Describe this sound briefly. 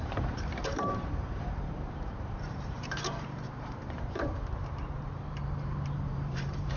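Hammer driving nails through a plywood siding sheet into a timber frame.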